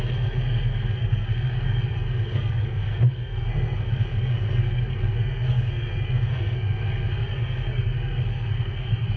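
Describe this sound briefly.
Steady low rumble of a car's engine and tyres heard from inside the cabin while driving on a wet freeway.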